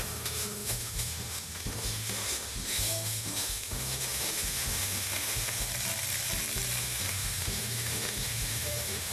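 Khao soi curry paste sizzling as it fries in oil in a non-stick frying pan, stirred and scraped with a silicone spatula. Coconut milk is stirred in partway through, and the sizzle grows louder from about two and a half seconds in.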